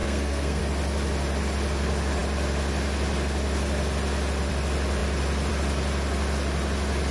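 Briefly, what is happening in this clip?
Large log band saw running with a steady low hum and an even whirring noise as its blade rips a big log into slabs.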